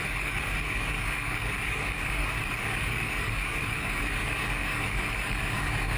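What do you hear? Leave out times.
Motorcycle cruising at a steady speed: a constant rush of wind and road noise mixed with a low engine drone, without gear changes or pauses.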